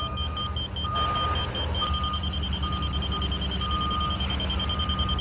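Stabila laser receiver beeping as the laser's slope is steered down toward grade: a fast high-pitched beeping with a lower beep about once a second. The beeping means the beam is not yet on grade; an even tone marks on-grade.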